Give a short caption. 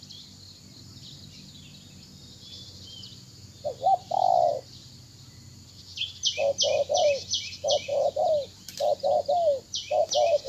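Spotted doves cooing.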